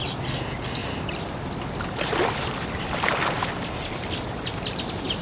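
Two faint splashes of water about a second apart as a hooked carp is scooped into a landing net, over a light outdoor hiss with small birds chirping.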